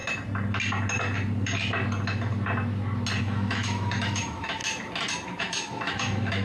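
Metal spoon stirring a thin white batter in a small glass bowl: quick, irregular clinks and taps against the glass.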